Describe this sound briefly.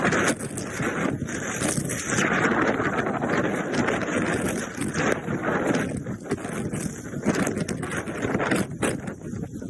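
Hurricane wind gusting hard across a phone's microphone.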